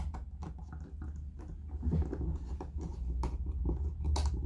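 Small screwdriver scraping and clicking in the screw terminals of a plastic ceiling rose while a wire is fitted and tightened: a run of light scratches and clicks, the sharpest one near the end, over a low steady hum.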